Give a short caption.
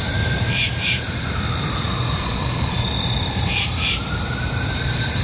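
Night insect chorus: a steady high-pitched trill.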